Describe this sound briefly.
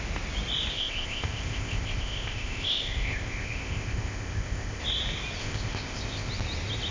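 Small woodland songbirds calling and singing.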